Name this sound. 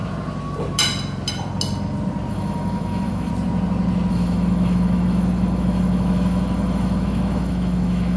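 motor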